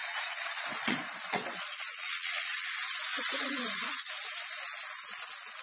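Pandan crepe batter sizzling in a hot, oiled non-stick frying pan just after being poured in: a steady, loud hiss that eases slightly toward the end.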